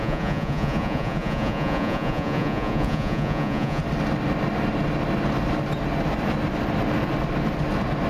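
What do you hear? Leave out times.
Scania L113CRL single-deck bus under way, heard from inside the saloon: the rear-mounted six-cylinder diesel runs steadily under road noise, with scattered rattles from the body and fittings.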